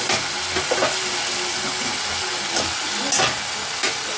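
Masala paste sizzling in an aluminium kadai as raw potato pieces are added, with four sharp knocks against the pan, the loudest about three seconds in.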